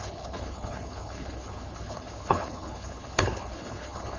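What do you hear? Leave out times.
Wooden spatula stirring noodles in a steel kadai over a faint sizzle.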